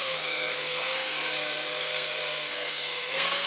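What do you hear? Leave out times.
Angle grinder with a sanding disc grinding and polishing the rusty steel head of an antique axe. The motor whine wavers in pitch as the load changes, over a steady grinding hiss.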